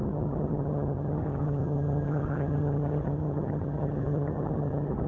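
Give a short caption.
Kawasaki Ninja 250R's parallel-twin engine running at a steady cruise on the move, mixed with a constant rush of wind over the microphone.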